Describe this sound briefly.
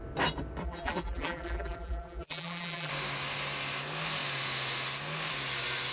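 MIG welder tack-welding a steel tube to its steel base plate.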